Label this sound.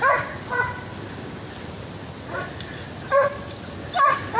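dog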